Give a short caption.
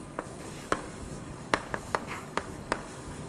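Chalk writing on a blackboard.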